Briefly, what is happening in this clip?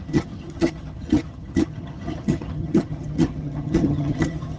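Chef's knife chopping fenugreek leaves on a wooden cutting board.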